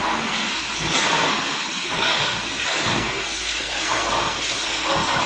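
Steady industrial hiss with a low rumble underneath, the background noise of a factory hall's machinery and air handling.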